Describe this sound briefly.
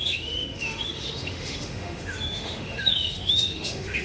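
Several caged red-whiskered bulbuls chirping and singing at once.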